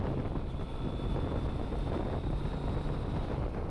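Steady wind rush buffeting the microphone on a moving motorcycle, with the Kawasaki Z900RS's inline-four engine running underneath at a steady pace.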